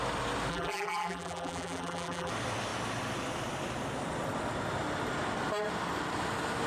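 Semi-trailer trucks driving past on a highway, a steady engine and tyre rumble, with a short horn blast about half a second in and another brief toot about five and a half seconds in.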